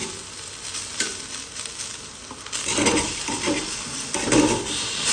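Takoyaki batter sizzling in a takoyaki pan over a gas flame, with a metal pick scraping and clicking against the pan as the overflowing batter is tucked into the wells. The scraping gets busier about halfway through.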